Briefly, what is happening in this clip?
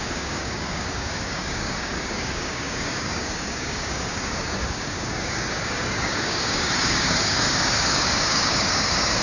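A beck (small stream) in flood, its water rushing steadily.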